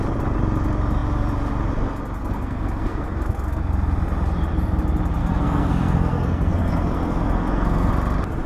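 Motorcycle engine running steadily while riding, heard through a helmet-mounted action-camera mic, with a heavy rush of wind and road noise.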